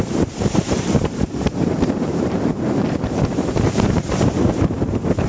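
Wind buffeting the microphone in heavy gusts, over small waves breaking on the Lake Michigan shore.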